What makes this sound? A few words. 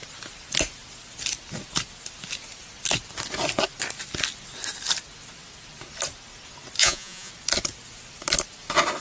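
slime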